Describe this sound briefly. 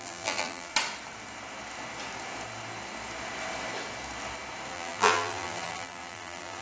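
Small onions frying in hot oil in a stainless-steel pressure cooker with a steady sizzle. A slotted steel ladle scrapes and clinks against the pot as they are stirred.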